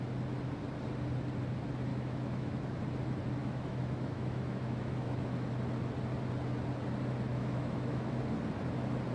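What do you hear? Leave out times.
Polish EP07 electric locomotive hauling a passenger train into the platform and past at close range: a steady low hum and rolling rumble.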